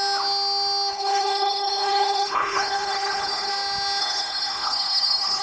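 Small CNC router running, its spindle giving a steady high-pitched whine made of several held tones as the cutter mills pockets into a sign plate. One of the tones stops and restarts a couple of times as the machine's moves change, and there is a brief rasping noise about two and a half seconds in.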